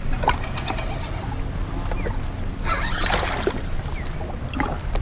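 Water sloshing against the hull of a Sea-Doo, with a steady low rumble and scattered small knocks. A hooked smallmouth bass splashes at the surface about two and a half seconds in.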